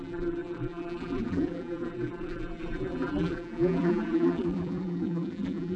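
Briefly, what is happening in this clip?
Honda four-stroke motocross bike's engine heard up close from on the bike, revving up and dropping back over and over as the rider accelerates, shifts and brakes around the track.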